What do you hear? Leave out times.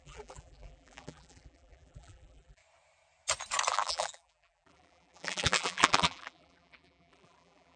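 Objects such as plastic toys and a can of water beads being crushed under a car tyre.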